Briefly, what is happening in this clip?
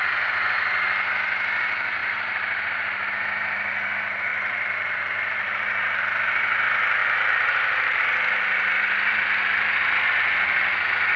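Honda CBR600 inline-four motorcycle engine, mounted in a go-kart, idling steadily with slight rises and falls in level.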